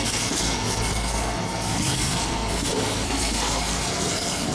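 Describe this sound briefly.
Manual PET stretch blow molding machine at work: compressed air hissing in several bursts and pneumatic cylinders knocking as the moulds are operated, over a steady high tone.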